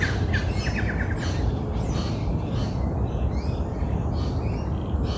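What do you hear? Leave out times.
Birds chirping and calling in bushland.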